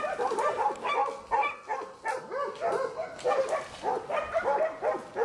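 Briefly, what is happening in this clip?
A pack of dogs barking continuously in short, rapid calls.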